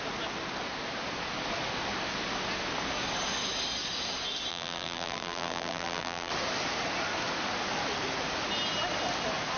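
Steady roadside ambience: traffic noise mixed with the splashing of a small fountain, with voices of passers-by. A brief high thin whine comes about three to four seconds in.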